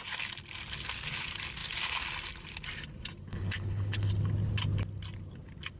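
Paper burger wrapper crinkling and rustling as it is pulled open, for about three seconds. Then come wet chewing clicks and a low hummed "mmm" held for about a second and a half.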